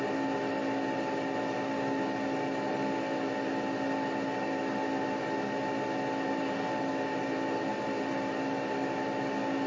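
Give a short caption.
Steady background hum: several unchanging tones over an even hiss, from a running machine or appliance in the room.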